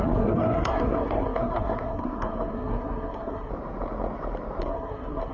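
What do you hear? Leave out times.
Wind rushing over the microphone and tyres rolling over a gravel track as a Scott Genius mountain bike descends at speed, with frequent small rattles and knocks from the bike over the bumps.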